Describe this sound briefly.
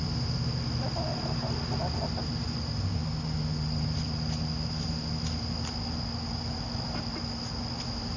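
Steady high-pitched insect chorus with a low rumbling noise under it, and now and then soft chicken clucks.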